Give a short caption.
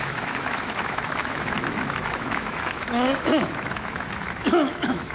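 A large crowd applauding.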